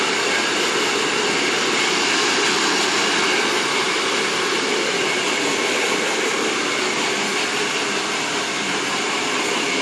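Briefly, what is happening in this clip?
Handheld hair dryer running steadily, a continuous rush of air with a faint high motor whine, drying wet hair.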